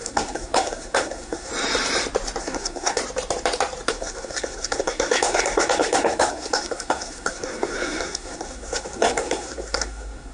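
Shaving brush working lather on a face: quick, irregular wet clicks and squishes of the bristles through the lather, with a denser run of strokes about halfway through. The brushing stops near the end.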